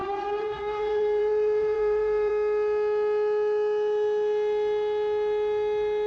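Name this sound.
siren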